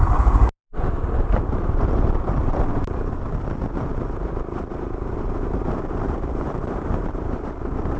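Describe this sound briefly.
Royal Enfield Himalayan's single-cylinder engine running while the motorcycle is ridden, mixed with wind and road noise.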